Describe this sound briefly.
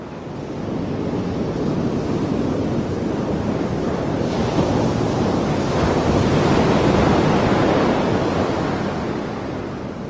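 Surf washing up on a sandy beach.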